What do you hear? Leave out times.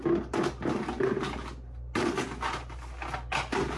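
Plastic baby bottles and pacifier packs being handled on a kitchen counter and dropped into a plastic tub.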